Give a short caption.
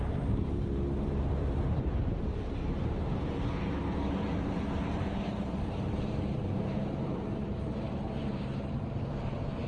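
Airbus H125 single-turbine helicopter flying with an underslung load, its turbine and rotor running steadily and slowly fading as it moves away.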